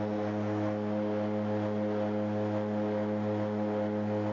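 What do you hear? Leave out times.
Steady drone of a de Havilland Canada DHC-6-300 Twin Otter's propellers and PT6A turboprop engines at climb power, heard from inside the cabin beside the propeller: a deep, even hum with several steady tones stacked above it.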